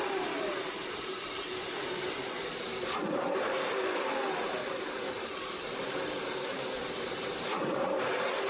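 BMW car engine running with a homemade HHO hydrogen cell switched on, the throttle blipped twice, about two and a half and seven and a half seconds in, each rev rising sharply then falling back to idle.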